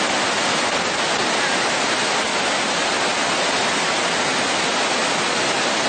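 Whitewater rapids rushing steadily over and around boulders, a constant hiss of heavy water.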